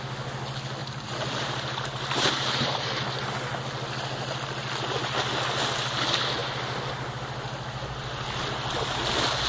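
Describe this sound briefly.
A German shepherd's paws scraping and digging in wet beach sand.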